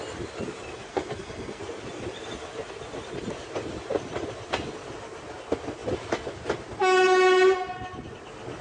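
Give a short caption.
Passenger train running along the track: a steady rumble with wheels clicking over rail joints and points.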